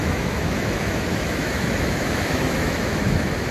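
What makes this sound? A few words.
ocean surf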